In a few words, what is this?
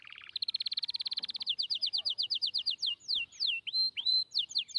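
songbird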